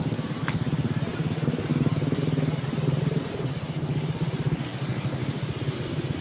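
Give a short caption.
Steady low rumble of an engine running at idle, with a rapid even pulse.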